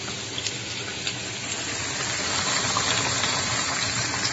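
Potato, onion and spinach pakoras sizzling as they deep-fry in hot oil: a steady hiss with scattered small pops, growing louder about two seconds in.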